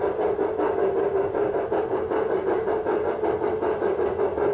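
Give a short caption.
Large-scale model steam locomotive running, giving a rapid, even steam chuff over a steady hum.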